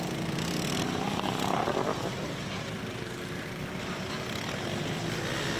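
Off-road vehicle engine running steadily under load in mud, with a short rise in pitch about one and a half seconds in.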